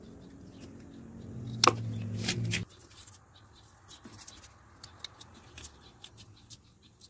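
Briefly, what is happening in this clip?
Small handling sounds and a few sharp snaps as a small black plastic tube is cut into short pieces with a knife.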